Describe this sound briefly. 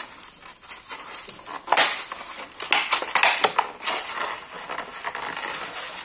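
Clear plastic blister packaging being handled and torn open by hand.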